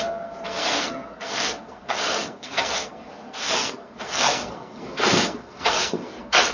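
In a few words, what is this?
broom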